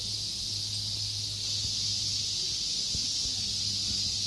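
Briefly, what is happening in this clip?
Summer cicadas calling together in a steady, high-pitched drone with no breaks.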